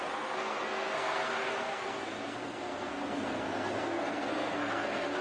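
Engines of several race trucks running at speed together, their pitch rising and falling as they circle the track. The sound dips a little just before halfway, then comes back louder.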